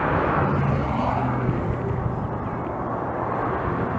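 Distant engine noise: a steady rushing sound with a low hum, swelling in the first second or so and again near the end.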